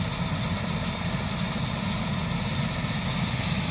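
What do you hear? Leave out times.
Medical helicopter running loud and steady during takeoff: a fast low chop from the main rotor under a thin, steady high turbine whine.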